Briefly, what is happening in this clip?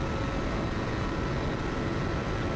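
Motorcycle engine as the bike pulls away.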